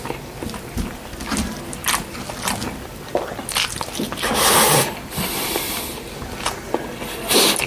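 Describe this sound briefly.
Close mouth sounds of a person eating chicken adobo and rice by hand: steady chewing and biting with many small wet clicks and crunches.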